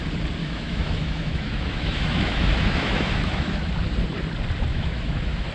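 Waves washing on a beach, with wind rumbling on the microphone; the noise swells about two to three seconds in.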